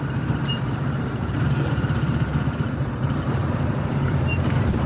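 Jeepney engine running steadily with a low rumble and road noise, heard from inside the passenger compartment.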